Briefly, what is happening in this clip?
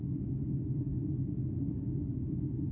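Steady cabin noise inside a Boeing 757-300 airliner in flight: a deep, even rumble of engines and airflow with no change in level.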